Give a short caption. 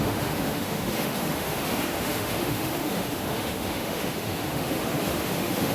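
Small sea waves washing in around shoreline boulders: a steady rushing of surf that swells and eases.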